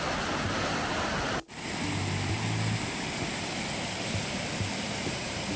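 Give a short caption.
Mountain stream rushing over rocks, a steady hiss of water.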